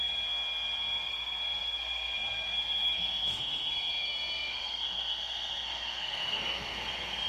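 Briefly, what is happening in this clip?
Feedback between Fisher-Price baby monitors: several steady high-pitched whines over a hiss.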